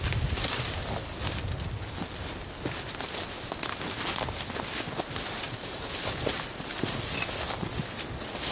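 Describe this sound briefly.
Footsteps walking through dry fallen leaves and brush: an irregular run of crackling steps with a few sharper cracks.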